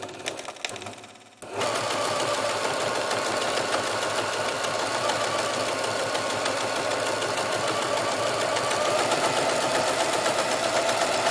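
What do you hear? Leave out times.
A small machine running with a rapid, even clatter and a steady hum.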